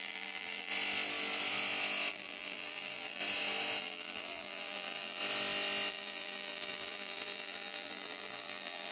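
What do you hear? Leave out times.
CNC wood lathe running, its cutter shaving a spinning wooden blank into a beaded spindle: a steady machine whine over a dense hiss of cutting.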